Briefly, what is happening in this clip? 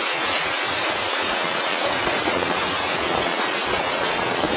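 Tornado wind and driving rain.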